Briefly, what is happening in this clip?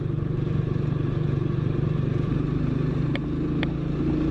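Cafe-racer motorcycle engine running steadily under way.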